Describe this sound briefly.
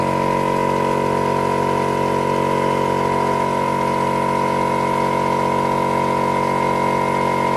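Small air compressor running steadily with a high whine, refilling its tank after cutting in again on the pressure switch.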